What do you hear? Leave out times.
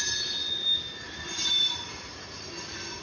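Freight train of tank cars rolling past on curving track.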